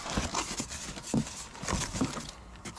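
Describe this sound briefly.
Irregular knocks and clunks of tools and metal parts being handled while a motorcycle exhaust is worked into place.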